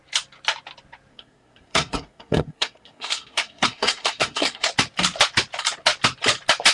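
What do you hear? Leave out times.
Plastic clicks and snaps from a Nerf Maverick REV-6 toy blaster being worked by hand.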